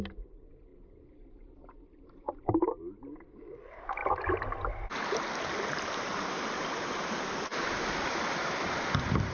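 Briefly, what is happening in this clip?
Muffled splashing and gurgling heard through a submerged camera during a fish release.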